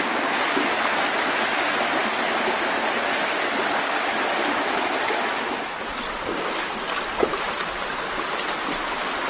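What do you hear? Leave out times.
Shallow rocky stream running steadily, water rushing and trickling over stones.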